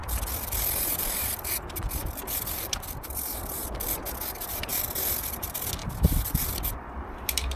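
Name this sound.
spray can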